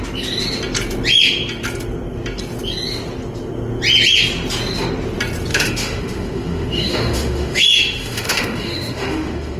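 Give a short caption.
European goldfinches calling: about a dozen short, sliding calls spread through, over the light splashing and wing-fluttering of a goldfinch bathing in a shallow water dish. A steady low hum runs underneath.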